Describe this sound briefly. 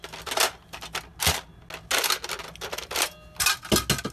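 Plastic clicks and clacks of an Air Warriors Exterminator foam dart blaster, a knockoff Nerf Retaliator, being handled and reloaded.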